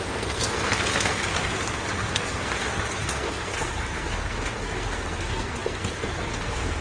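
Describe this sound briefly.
Heavy pouring rain, a steady dense hiss full of the pattering ticks of drops striking the wet ground and surfaces.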